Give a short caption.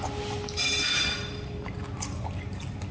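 Young macaques chewing and biting into raw bell pepper strips: faint small crunches and mouth clicks.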